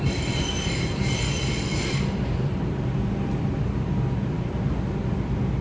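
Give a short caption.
Inside an R142 subway car running between stations: a steady rumble of the wheels and running gear.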